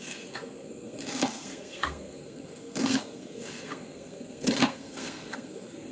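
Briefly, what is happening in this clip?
Chef's knife slicing a white onion into thin strips on a wooden cutting board: each cut is a crisp crunch through the onion ending in a knock on the board.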